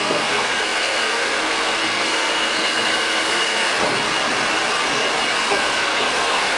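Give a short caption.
Handheld hair dryer running steadily: a constant rush of blown air with a thin, steady high whine from its fan.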